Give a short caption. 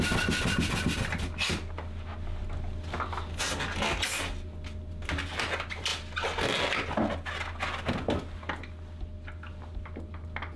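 Hand pump pushing air into long 260 twisting balloons.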